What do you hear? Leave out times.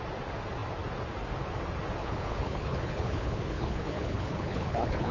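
Falcon 9 rocket lifting off, its nine Merlin engines making a loud, steady rushing rumble as it climbs.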